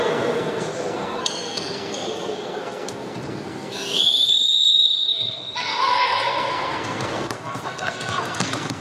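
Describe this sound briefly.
A handball bouncing repeatedly on a wooden sports-hall floor amid voices calling out across the hall.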